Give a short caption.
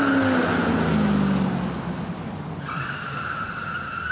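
Car tyres squealing in long continuous stretches: a steady high squeal over the car's engine, whose pitch rises and falls with the revs.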